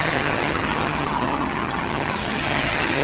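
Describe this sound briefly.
Road traffic at a city crossroads: cars passing.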